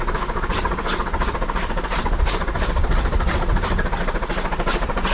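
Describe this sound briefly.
The R12 steam rotary snowplough, built in 1913 and formerly of the RhB, working through deep snow as it comes closer. Its steam exhaust beats rapidly over a steady mechanical din, and the sound grows steadily louder.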